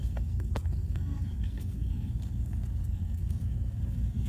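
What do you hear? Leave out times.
Wind buffeting the microphone on an open shore.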